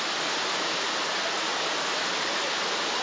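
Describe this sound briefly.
Heavy tropical downpour: a loud, steady hiss of rain pouring onto trees and wet ground.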